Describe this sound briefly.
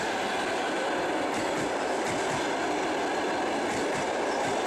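Passenger coaches of a long-distance train rolling past, their wheels clattering over the rail joints in a steady rumble.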